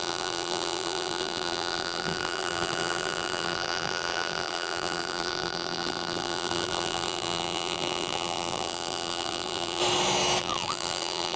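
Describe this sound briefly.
Cordless drill spinning a round bristle drill brush against a cleaner-soaked carpet floor mat: a steady motor hum with the brush scrubbing the fibres.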